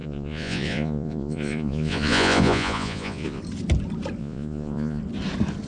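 Water splashing in short spells beside the kayak as a hooked bass is played at the side, with two sharp knocks, about two and three and a half seconds in.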